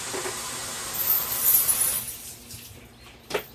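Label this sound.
tap water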